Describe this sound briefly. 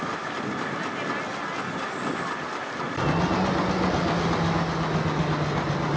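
Rumely steam traction engine running, a steady hiss of steam with rhythmic clatter.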